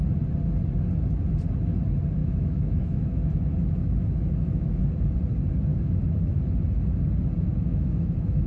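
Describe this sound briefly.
Steady cabin noise of a jet airliner on approach, heard from inside: an even low rumble of engines and airflow, with a faint steady hum over it.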